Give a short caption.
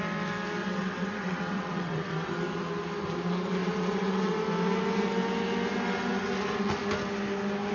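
Several dirt-track race car engines running and revving as the cars circle the oval, their pitch rising and falling lap by lap.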